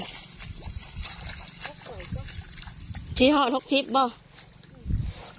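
Wet mud squelching and sloshing as rice seedlings are pulled up by hand from a flooded paddy nursery bed, then bare feet stepping in the mud near the end. A person speaks briefly twice, loudest a little past halfway.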